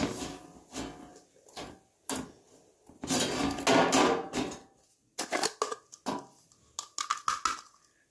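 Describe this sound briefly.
Homemade slime squeezed, folded and stretched by hand: irregular sticky squelches, clicks and pops, in louder clusters.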